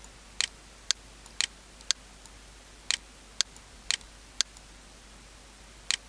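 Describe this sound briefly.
Computer mouse clicking.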